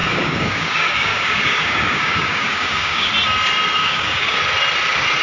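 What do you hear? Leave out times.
Jammed city traffic: a steady din of idling engines and slow-moving vehicles.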